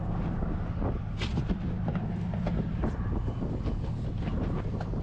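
Wind buffeting the microphone in a steady low rumble, with scattered knocks, clicks and cloth rubbing from a caught fish being handled and hands wiped on a towel right at the camera.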